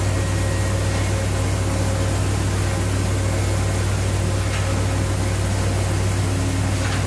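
Steady machinery hum on board a pipelay vessel: a deep, constant drone with an even ventilation-like hiss and a couple of faint steady tones.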